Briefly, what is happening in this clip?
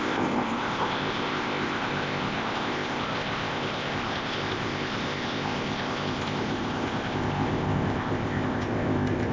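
Caterpillar D5N LGP crawler bulldozer's diesel engine working steadily under load as it pushes soil with its blade, a loud and continuous mechanical noise.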